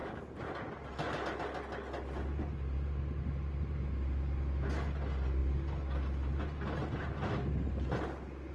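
Atlas Copco HB 4200 hydraulic breaker on a CAT 345B excavator hammering its chisel into limestone: heavy repeated blows over the excavator's running diesel engine. The hammering eases off about seven and a half seconds in.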